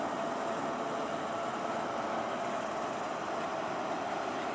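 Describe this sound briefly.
Diesel engine of a class 43 InterCity 125 power car running steadily.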